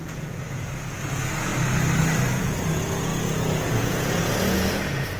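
A motor vehicle engine passing by, swelling for about four seconds and then fading.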